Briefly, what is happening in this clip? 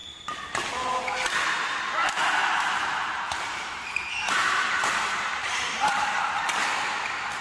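Repeated sharp racket strikes on a badminton shuttlecock and players' footfalls during a doubles rally, over people's voices and shouts.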